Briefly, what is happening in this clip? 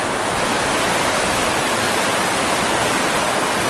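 River rapids rushing and churning over rocks: a steady, even rush of whitewater.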